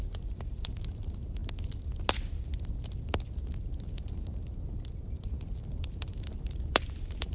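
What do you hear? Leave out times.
Campfire crackling: irregular sharp pops and snaps over a steady low rumble of burning wood.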